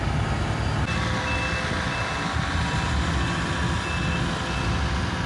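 Diesel engine of a road roller running with a steady low rumble, and from about a second and a half in a reversing alarm sounding short, repeated high beeps.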